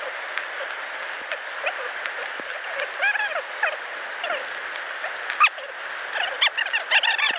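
Outdoor ambience: many short chirping animal calls over a steady rushing hiss, busiest about three seconds in and again near the end, with a few sharp clicks mixed in during the last couple of seconds.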